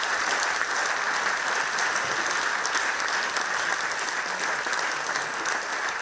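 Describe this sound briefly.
Audience in a lecture theatre applauding steadily after a talk, many hands clapping together.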